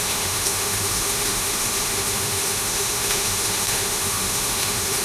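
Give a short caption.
Button mushrooms sizzling in a frying pan: a steady hiss with small crackles as the water they have released cooks off.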